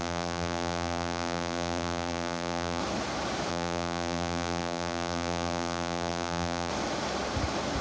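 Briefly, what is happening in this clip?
River water rushing steadily through a gap in a stone-and-stake weir, as a continuous even roar of white water.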